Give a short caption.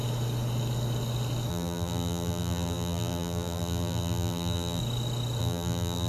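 Steady low hum with a faint, thin high-pitched tone over it, unchanging throughout.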